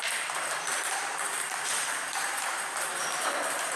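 Table tennis rally: the ball clicks sharply off the rubber paddles and the table several times a second, over steady room noise.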